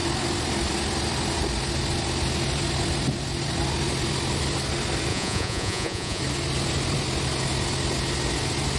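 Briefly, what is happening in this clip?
An engine running steadily at a constant speed.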